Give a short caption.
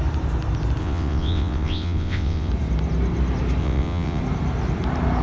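Outdoor background: a steady low rumble.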